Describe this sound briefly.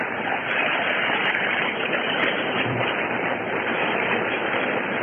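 Steady hiss-like background noise of an old sermon recording, with a few faint ticks.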